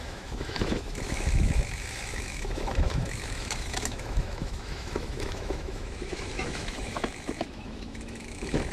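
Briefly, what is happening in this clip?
Gravel bike riding over a rough forest track: tyres rolling on dirt and gravel, and the bike rattling with scattered sharp knocks over bumps.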